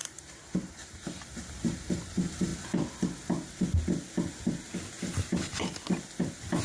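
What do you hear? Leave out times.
An onion being handled on a marble countertop: crackling of its dry papery skin and short knocks.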